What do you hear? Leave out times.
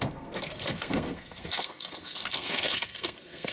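Van engine running low as it creeps along.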